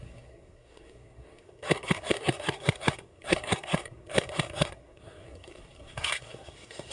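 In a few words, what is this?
airsoft gun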